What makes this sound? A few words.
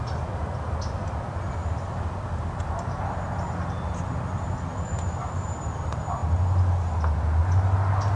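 ambience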